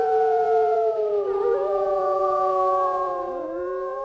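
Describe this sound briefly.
Several wolves howling together in a pack chorus: long, overlapping howls that rise and fall in pitch.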